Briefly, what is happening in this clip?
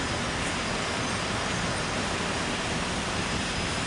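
Steady, loud roar of airport ramp noise from aircraft and ground-equipment engines running.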